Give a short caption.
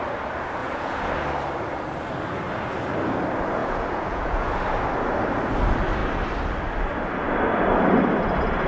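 Jet engines of a twin-engine airliner climbing out just after takeoff.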